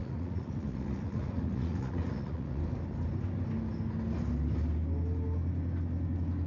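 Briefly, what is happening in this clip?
Bus engine running with a steady low drone while the bus is driven along, its pitch dipping and picking up again several times as the bus changes speed.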